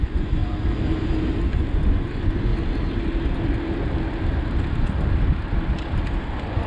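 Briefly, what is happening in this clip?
Wind buffeting the microphone of a camera on a moving bicycle, a continuous low rumble.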